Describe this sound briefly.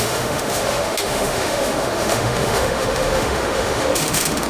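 Flat-top griddle sizzling with a few light clicks.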